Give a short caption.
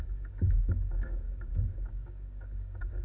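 Steady low rumble of wind and water around a kayak on open sea, with scattered sharp knocks of gear against the hull.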